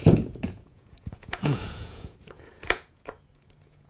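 Knocks, clatter and a brief scrape of a submersible pump's metal casing and broken hard-plastic impeller pieces being handled and cleared out, ending in two sharp clicks about three seconds in.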